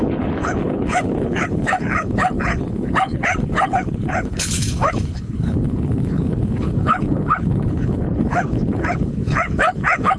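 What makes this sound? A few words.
dog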